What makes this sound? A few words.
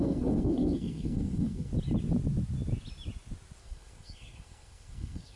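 wind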